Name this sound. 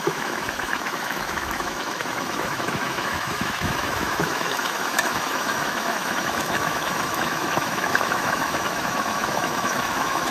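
deep frying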